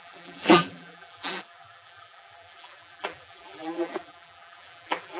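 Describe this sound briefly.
Kitchen knife slicing through a block of kamaboko fish cake on a plastic cutting board: scattered short taps of the blade on the board.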